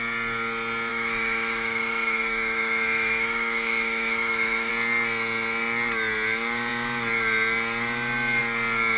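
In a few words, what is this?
snowmobile engine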